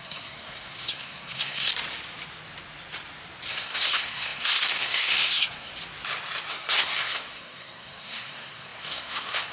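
Palm-leaf roof thatch being hacked with a machete and pulled loose: a run of short crackling, swishing crunches of dry fronds, the longest and loudest about four and a half seconds in.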